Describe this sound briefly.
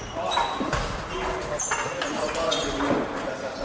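Table tennis balls struck by bats and bouncing on tables, from the near rally and the surrounding tables: a quick, irregular run of sharp clicks and short high pings, with voices murmuring in the hall.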